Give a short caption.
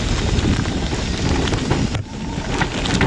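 Permobil F3 power wheelchair driving over loose gravel: its solid rubber tires crunch continuously over small stones, with many sharp clicks and ticks of rocks caught in the tread and flicked against the fenders.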